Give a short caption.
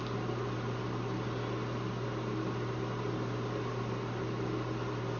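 A steady low hum with a faint even hiss: constant room background noise, like a running fan or appliance motor, with no distinct sounds standing out.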